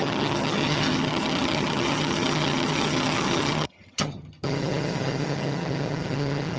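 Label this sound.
engine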